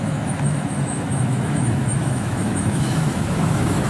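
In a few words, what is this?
truck engine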